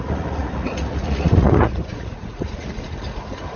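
Wind rushing over the microphone and a low rumble from riding in a moving open-sided tour cart, with one louder rush a little before the middle.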